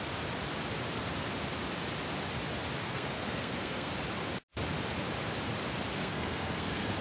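Steady, even recording hiss with no other sound in it; it drops out completely for a split second about four and a half seconds in, where one clip is cut to the next.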